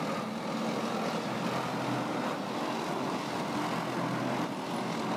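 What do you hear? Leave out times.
Matisa B66 track tamping machine at work on the first tamping pass: its engine and hydraulics run loudly and steadily while the tamping units pack the ballast under the sleepers.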